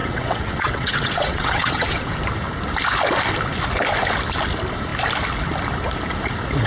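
Hands splashing and sloshing in shallow river water: many small irregular splashes, with a couple of louder ones about two and a half and three and a half seconds in, over a steady high-pitched hiss.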